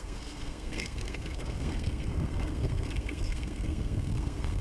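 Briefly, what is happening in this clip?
Wind rumbling loudly on a camera microphone as a Scott mountain bike rolls over a dirt trail, with tyre noise, a steady low hum and scattered clicks and rattles from the bike.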